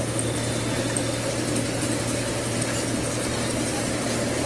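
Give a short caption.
Road milling machine's diesel engine running steadily with a constant low hum, as its conveyor loads broken-up road material into a dump truck.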